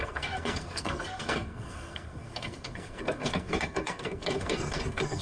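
Rapid, irregular metallic clicking and clatter as the sway bar end link is worked loose from the front coilover strut of a Mk1 Audi TT, busiest a little past halfway.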